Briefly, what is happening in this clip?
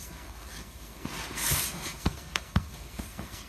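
Hands rustling and patting on quilted bedding.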